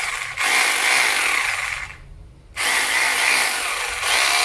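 Hangbo 920W rotary hammer drill running unloaded, with no bit in the chuck, in trigger bursts: its motor runs, cuts out about two seconds in, and starts again under a second later.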